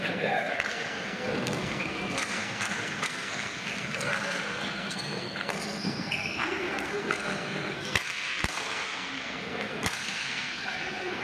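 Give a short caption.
Ball hockey play in a large arena: sticks clacking on the ball and the hard floor in scattered sharp knocks, mixed with indistinct shouting from players and spectators.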